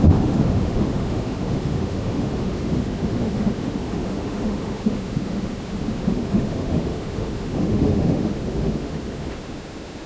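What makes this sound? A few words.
thunder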